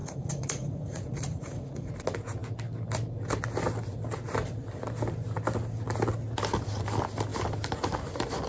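Paper dollar bills being flipped and counted by hand: a run of quick, crisp paper flicks and rustles, thicker from about three seconds in, over a low steady hum. One sharp snap stands out about a second in.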